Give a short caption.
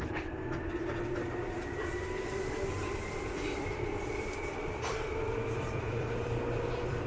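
Seibu 2000 series electric train running, its motor whine rising slowly in pitch as the train gathers speed, over steady wheel and rail noise with occasional clicks.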